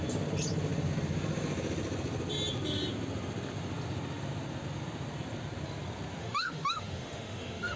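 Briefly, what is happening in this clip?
Labrador puppies yelping and whimpering in short, high-pitched cries.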